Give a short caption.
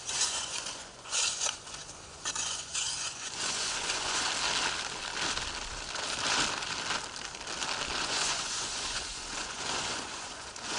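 A plastic tarp rustling and crinkling as it is pulled and spread by hand, with snow crunching underfoot.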